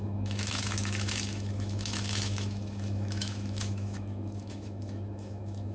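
Flaky, butter-laminated crust of a baked bread roll crackling as hands pull it apart, dense crackles over the first few seconds thinning to scattered ones, over a steady low hum.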